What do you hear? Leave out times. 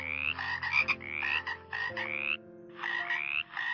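A frog croaking: about five quick bouts of rapid pulsed calls, each rising in pitch.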